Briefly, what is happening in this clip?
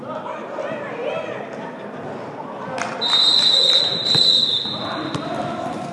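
A basketball bouncing on a gym floor while players run and spectators talk and call out.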